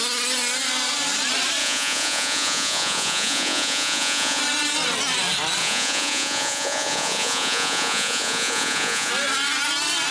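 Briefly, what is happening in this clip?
Several 5th-scale RC trucks' small gas two-stroke engines racing together, their pitches overlapping and rising and falling as they rev up and back off.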